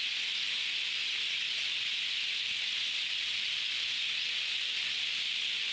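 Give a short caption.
Dense, unbroken chorus of chirping from a large flock of birds returning to roost, the many calls blending into one steady wash of sound.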